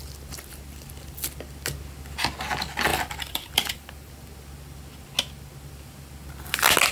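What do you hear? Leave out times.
Glossy slime squeezed by hand, with wet crackling squishes.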